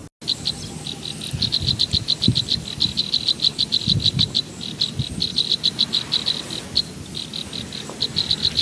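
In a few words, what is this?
animal calls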